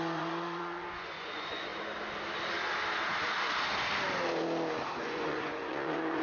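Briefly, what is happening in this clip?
Racing car engine running hard on a hill climb. The engine note holds high.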